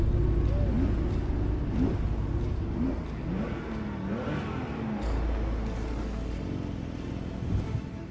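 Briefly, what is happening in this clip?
Porsche 911 Turbo's turbocharged flat-six engine revving, its pitch climbing and falling several times, over a low steady drone.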